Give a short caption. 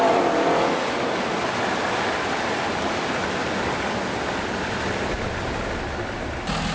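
Trucks running over rough ground in a series of short shots, each with engine and tyre noise. First comes engine and road noise from inside a cab.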